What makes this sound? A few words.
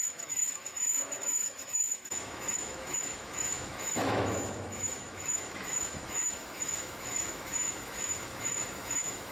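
machinery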